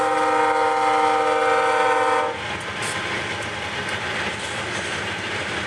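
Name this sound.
freight train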